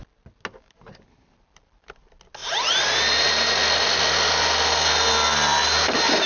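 Circular saw spinning up about two and a half seconds in, running steadily as it cuts through a 35×45 mm timber board, then winding down near the end.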